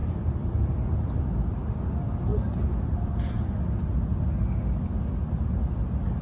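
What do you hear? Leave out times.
Steady high-pitched insect trill, like crickets, over a continuous low rumble.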